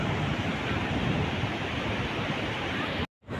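River water rushing over rock ledges in rapids: a steady, loud rush of white water. It breaks off for a moment about three seconds in and then carries on a little quieter.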